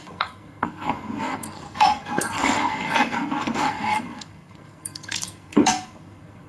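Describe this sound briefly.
Metal spoon mashing and stirring thick cooked lentils and wheat in a pressure cooker pot, scraping and clinking against the pot's metal sides in irregular bursts.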